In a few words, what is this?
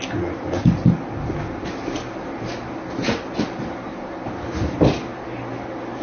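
ratchet wrench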